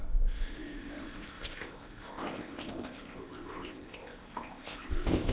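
Water running from a tap into a bathroom sink, with splashing as water is scooped and splashed; louder for the first two seconds, quieter in the middle and louder again near the end.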